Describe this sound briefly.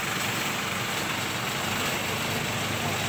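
Portable engine-driven rice thresher running steadily while threshing rice, its engine and threshing drum keeping one constant mechanical sound.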